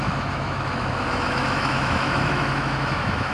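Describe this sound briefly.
John Deere tractor's diesel engine idling steadily.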